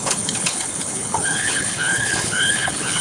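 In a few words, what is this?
animal call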